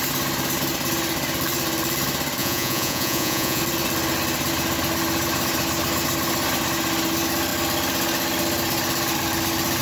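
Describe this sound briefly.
Platinum 7.5 hp single-cylinder diesel engine running steadily at a constant speed.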